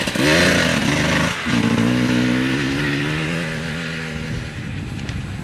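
Enduro motorcycle engine revving up, with a short break about one and a half seconds in. It then runs on steadily, slowly fading as it moves away.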